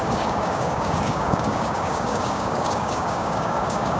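Dogs' paws and a person's footsteps moving over wood-chip mulch, with faint scattered rustles and ticks over a steady background hiss.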